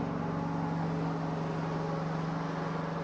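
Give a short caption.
Small petrol engine of a firefighters' positive-pressure ventilation fan running at a steady speed, a constant engine drone with a fan's rush of air.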